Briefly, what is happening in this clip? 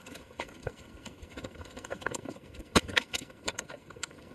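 Small clicks, scrapes and knocks of metal parts and bolts being handled at a manual-transmission shifter mount.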